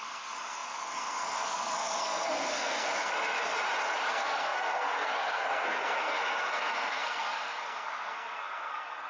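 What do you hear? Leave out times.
A Rhaetian Railway metre-gauge train hauled by a Ge 4/4 I electric locomotive passing close by.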